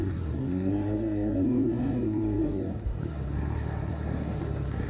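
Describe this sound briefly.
KTM 350 SX-F single-cylinder four-stroke motocross engine being ridden hard on a dirt track, its pitch rising and falling over and over with throttle and gear changes.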